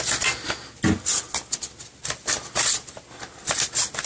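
Small plastic clicks and rustles of foam half darts being handled and pushed into a Nerf blaster's inline clip, with a sharper knock about a second in. The loading is fiddly; he puts this down to the restrictor peg he left in the clip.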